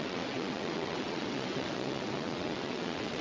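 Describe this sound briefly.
Niagara River rapids rushing steadily below the bridge, a dense, even wash of white-water noise.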